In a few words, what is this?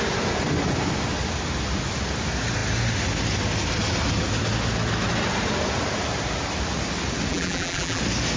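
rain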